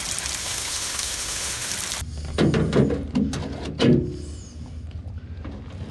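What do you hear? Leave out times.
Floodwater running and trickling along a waterlogged trench beside a house in a steady rush.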